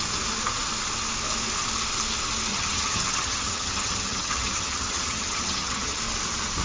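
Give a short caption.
Seasoned beef short ribs searing in a super hot cast-iron skillet: a steady, even sizzle.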